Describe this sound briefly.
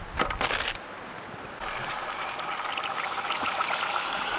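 Crickets chirping steadily while something is handled close by.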